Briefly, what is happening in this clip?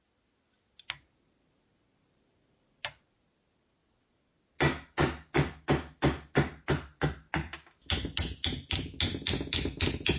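Hammer striking the metal parts of an old lathe.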